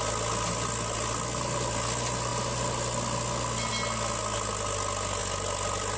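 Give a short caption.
Truck engine idling steadily, a recorded engine sound laid onto the footage.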